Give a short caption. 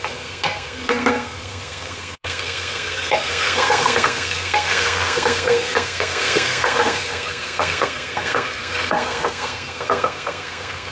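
Wooden spatula stirring and scraping spiced vegetables in a metal pressure cooker pot, with a steady sizzle as they fry in oil.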